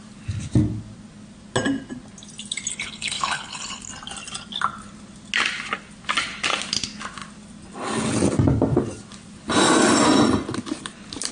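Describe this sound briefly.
Breakfast things handled on a table.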